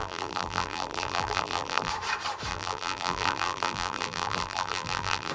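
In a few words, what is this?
hand tool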